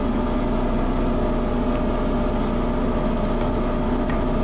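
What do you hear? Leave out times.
A steady mechanical hum of running machinery, an even drone with several fixed tones, and a few faint ticks.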